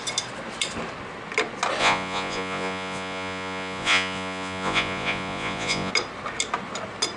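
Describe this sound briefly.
Socket ratchet wrench clicking as it turns a nut on a scooter engine, with tools clanking against the metal.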